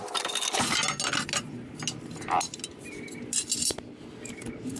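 Metal hand tools and small metal parts clinking and tapping in scattered sharp clicks, from unbolting a bracket under a car.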